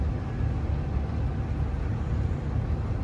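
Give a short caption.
A GMC 3500HD pickup's engine idling steadily: a low, uneven rumble with wind buffeting the microphone.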